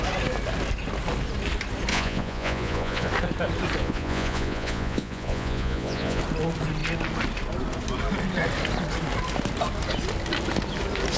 Kreuzberg, Berlin, Deutschland - boule gate
Berlin, Germany, 9 March 2016